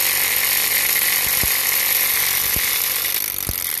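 Ryobi P235 brushed 18V impact driver hammering in reverse on a lug nut torqued to 100 foot-pounds, breaking it loose. It runs steadily for about four seconds and cuts off suddenly.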